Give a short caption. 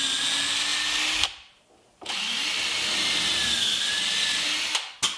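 Power drill boring pocket holes in poplar through a Kreg pocket-hole jig.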